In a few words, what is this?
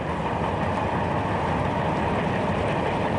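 freight train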